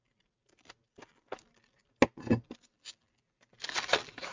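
Foil-lined wrapper of a trading-card fat pack being handled and torn open by hand: scattered crinkles, a sharp crackle about two seconds in, then a longer tearing crackle near the end as the seal gives.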